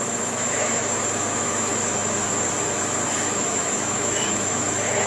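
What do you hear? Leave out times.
Insects trilling steadily outdoors, a continuous high-pitched tone.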